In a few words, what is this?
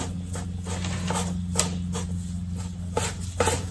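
sponge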